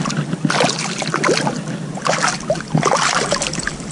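Shallow water splashing and sloshing in short, irregular bursts as someone wades and moves through it.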